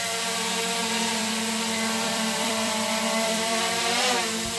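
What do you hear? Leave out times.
Small quadcopter drone hovering, its motors and propellers giving a steady buzz of several tones.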